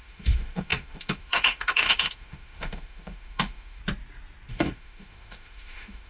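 Plastic trim tool prising plastic screw-cover bungs out of a fridge's plastic inner wall: an irregular run of small plastic clicks and taps, stopping about four and a half seconds in.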